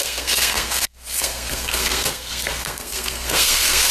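A spoon stirring and scraping thick, firm bolinho de chuva batter in a plastic bowl, with a run of short scrapes and knocks against the bowl. The sound breaks off briefly about a second in.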